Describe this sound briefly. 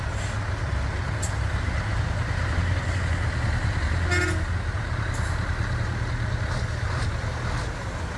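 Diesel engines of vintage trucks running at low speed as they roll in, a steady low rumble, with a brief horn toot.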